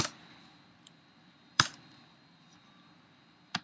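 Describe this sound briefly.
A few isolated computer keyboard keystrokes, sharp single clicks spaced well apart.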